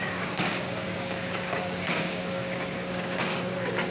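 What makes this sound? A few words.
ladle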